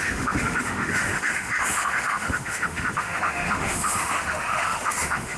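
A flock of ducks, white domestic ducks and mallards, quacking repeatedly in short, overlapping calls.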